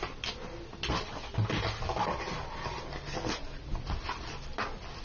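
Small objects being handled and put down: a few light clicks and soft knocks at uneven intervals, loudest about two seconds in.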